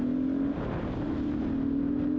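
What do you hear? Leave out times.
Yamaha R15's single-cylinder engine pulling from the rider's seat.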